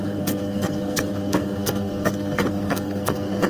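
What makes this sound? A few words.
knife chopping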